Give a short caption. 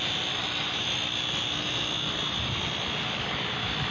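Pond paddlewheel aerator running steadily: a continuous motor drone with water churning and splashing.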